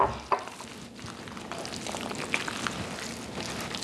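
Wet squishing of raw ground beef and milk being kneaded together by a gloved hand, a steady run of small squelches and crackles.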